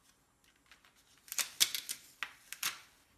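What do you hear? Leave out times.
Light handling noise on a workbench.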